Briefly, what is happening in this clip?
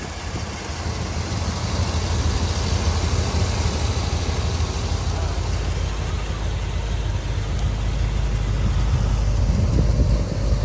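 Two vehicles passing on a road, each swelling and fading with a falling pitch.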